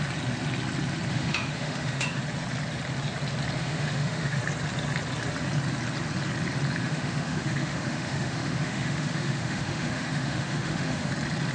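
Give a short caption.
Marinated steak frying in oil in a non-stick pan, a steady sizzle, over a steady low hum.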